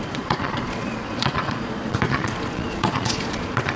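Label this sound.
basketball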